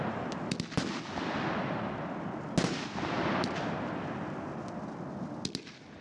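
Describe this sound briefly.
Consumer fireworks cake, the С9011 'Императорский' multi-shot battery, firing shot after shot.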